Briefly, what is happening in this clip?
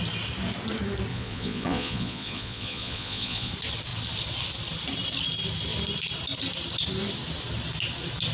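Potato papad deep-frying in hot oil in an iron kadhai: a steady sizzle full of small crackling pops.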